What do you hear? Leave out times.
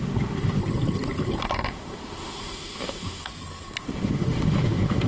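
Scuba diver breathing through a regulator underwater.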